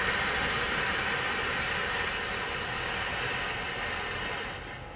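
Hot water being poured into the Slow 'n Sear's water reservoir beside lit charcoal, a steady hiss that fades away near the end.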